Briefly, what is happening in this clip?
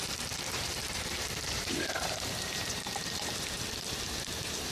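Vegetables sizzling in a frying pan over a campfire, with a wooden spatula scraping and tapping against the pan.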